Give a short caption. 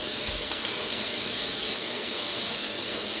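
Steam hissing steadily out around the whistle weight of a stainless-steel stovetop pressure cooker, the sign that the cooker has built up pressure.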